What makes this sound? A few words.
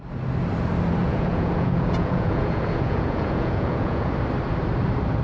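aircraft engine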